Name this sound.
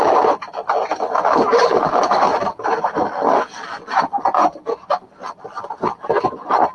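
balloon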